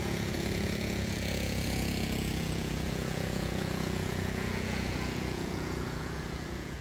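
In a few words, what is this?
vehicle engine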